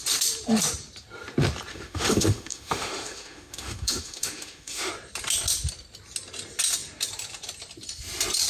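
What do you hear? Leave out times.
A climber's heavy, irregular breathing and short strained grunts while pulling up a steep via ferrata section, with small metallic clicks of carabiners on the cable.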